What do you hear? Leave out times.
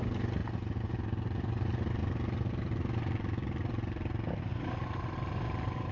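Racing motorcycles running through a bend on a dirt flat-track oval, their engines revving.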